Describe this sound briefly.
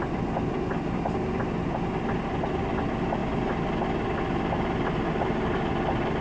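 Diesel engine of a 44-ton HGV idling while stationary, heard from inside the cab as a steady low hum.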